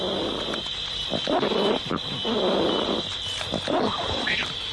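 Leopard cubs play-fighting, giving several short, rasping growls and snarls.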